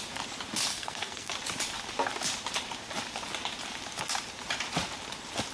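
Footsteps crunching on dry leaf litter and twigs, irregular steps about one to two a second, over a steady faint background hiss.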